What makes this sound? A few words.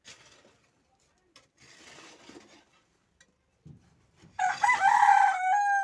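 rooster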